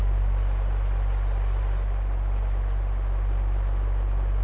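Recorded electric fan running steadily: a constant low motor hum under an even rush of air, played as a relaxation sound.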